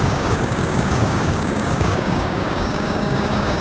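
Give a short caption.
Steady rush of air over an onboard camera on a flying model Twin Otter, mixed with its twin motors and propellers running.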